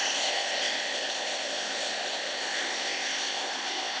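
Cordless stick vacuum running steadily with a crevice nozzle, sucking up dust and debris from a gap in the floor: an even hiss with a faint steady whine.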